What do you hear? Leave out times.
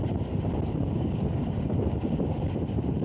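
Loud, steady wind rushing past the open window of a moving Pakistan Railways passenger train, buffeting the microphone over the train's running noise.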